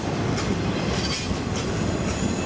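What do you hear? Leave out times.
Trailer-on-flatcar intermodal freight cars rolling past on a downgrade, with a high wheel squeal and clacking over the rails.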